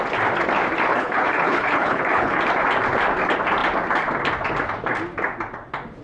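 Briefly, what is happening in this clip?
Audience applauding: many people clapping together.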